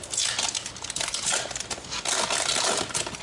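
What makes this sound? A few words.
card pack wrapper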